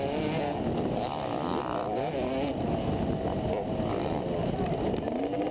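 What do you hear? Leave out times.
Motocross dirt bike engine heard close up from the bike itself, its pitch rising and falling continually as the rider accelerates, shifts and backs off around the track.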